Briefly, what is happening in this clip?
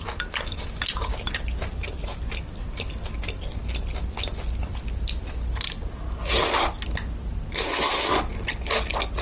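Close-miked eating sounds.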